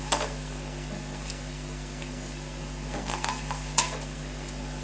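Scissor blades clicking and snipping at the insulation of a thin red power-supply wire as it is stripped by hand: a sharp click soon after the start, a few small clicks about three seconds in, and another sharp click about a second later, over a steady low hum.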